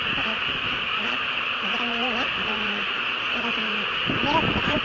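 A steady, unbroken high drone of an insect chorus. Faint voices come and go behind it.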